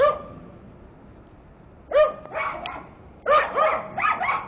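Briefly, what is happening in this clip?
A dog barking: one bark.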